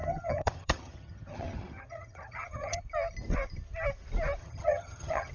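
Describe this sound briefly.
Hunting hounds giving tongue in rapid, repeated yelping cries, the sound of dogs on a hare's trail.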